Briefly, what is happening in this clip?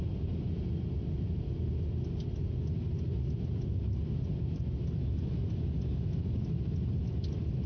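Steady low rumble of a car cruising at highway speed, tyre and road noise with engine drone, heard from inside the cabin.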